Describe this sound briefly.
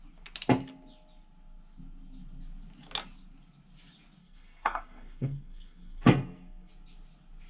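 Spark plug tube wrench clicking and knocking on a Yamaha F6 outboard's spark plug and cylinder head as the plug is turned and tightened: scattered sharp metal clicks, some single, some in quick runs of several.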